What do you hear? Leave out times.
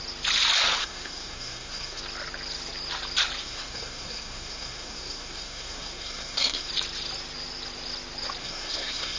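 A steady, high-pitched insect chorus with irregular water splashing and trickling as elephants drink at a waterhole.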